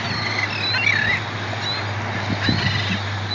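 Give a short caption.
A flock of seagulls calling, many short rising and falling cries overlapping one another, over a steady hiss of small surf.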